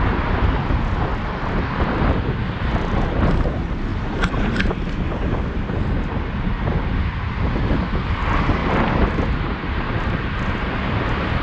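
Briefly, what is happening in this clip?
Wind buffeting the microphone of a GoPro Hero7 Black action camera on a moving bicycle, a steady loud rushing noise.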